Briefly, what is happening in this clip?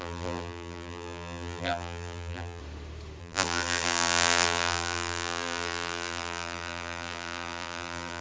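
Peugeot 207 petrol engine started for the first time after a head gasket replacement.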